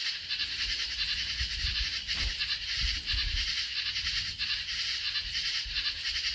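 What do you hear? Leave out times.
Background nature-sounds recording: a faint, steady chorus of fine, rapid, high pulsing, with a low rumble underneath.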